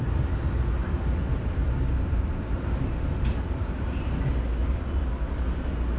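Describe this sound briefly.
Steady low train rumble inside a JR Musashino Line carriage as a red-striped train passes on the adjacent track.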